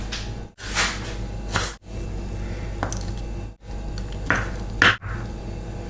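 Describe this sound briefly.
Kitchen knife slicing and chopping onion and green onion on a wooden cutting board: irregular crisp knife strikes against the board, some much louder than others. A faint steady low hum runs underneath.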